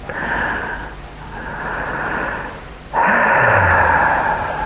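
An elderly woman breathing out audibly three times. The third breath is the loudest, a sigh with a short low voiced sound in it.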